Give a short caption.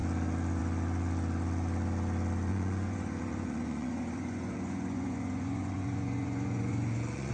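Turbocharged engine of a Chevrolet Silverado pickup running under load on a chassis dyno during a tuning pull.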